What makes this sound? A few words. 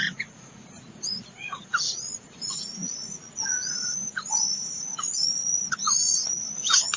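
nestling birds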